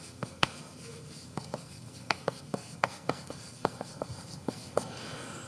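Chalk writing on a blackboard: a run of sharp taps and light scrapes as a word is written out.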